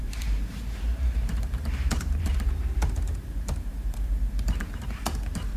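Typing on a computer keyboard: a run of irregular key clicks as a word is typed out over and over, over a low steady hum.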